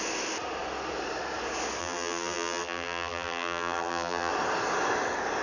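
Handheld hair dryer blowing steadily while hair is styled with a round brush. A sharper hiss comes in twice in the first half as the airflow shifts.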